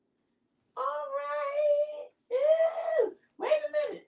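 A woman's voice in long, drawn-out wordless sung notes, three of them, starting about a second in, with the middle one arching up and down in pitch.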